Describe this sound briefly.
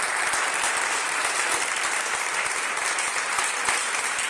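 Audience applauding.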